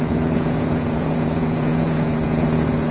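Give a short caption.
Van's RV-7 light aircraft's single piston engine and propeller droning at a steady, unchanging pitch, heard from inside the cockpit, with a thin steady high whine over it.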